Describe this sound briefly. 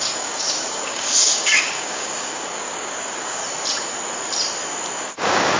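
Tropical forest ambience: a steady high insect drone with a few short bird calls scattered through it.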